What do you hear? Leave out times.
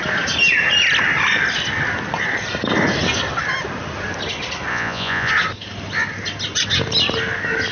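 Budgerigars chattering and warbling.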